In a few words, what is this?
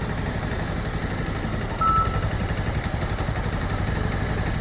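motorcycle engine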